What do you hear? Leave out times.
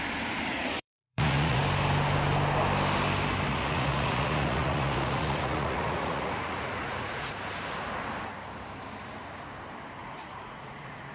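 Road traffic.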